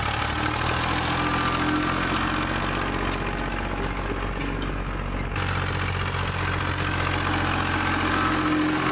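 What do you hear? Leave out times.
Zetor 5211 tractor's three-cylinder diesel engine working in the field, heard in several spliced takes whose engine note changes abruptly from one to the next.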